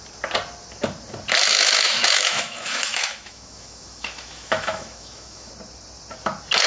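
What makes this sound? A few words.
impact wrench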